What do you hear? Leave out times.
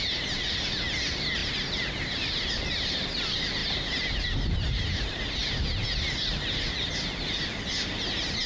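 A large flock of small birds chirping and twittering, many calls overlapping in a dense, unbroken chorus.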